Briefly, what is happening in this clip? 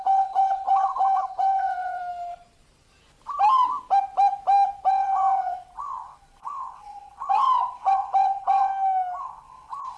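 Zebra doves (Thai 'Bangkok' perkutut) cooing in the 'keok, kok kok kok' style.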